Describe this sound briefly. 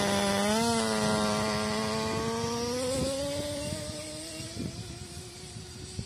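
Small two-stroke nitro engine of an FTX Carnage RC truck buzzing.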